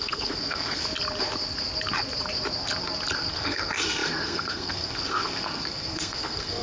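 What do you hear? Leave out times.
Close-up eating sounds: chewing, lip-smacking and sharp crackles as crisp roast pig-head skin and meat are torn and bitten, over a steady high-pitched insect buzz.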